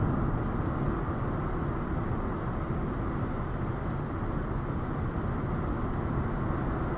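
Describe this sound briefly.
Steady road noise of a car cruising at about 60 mph, heard from inside the cabin: low tyre and engine hum with little change.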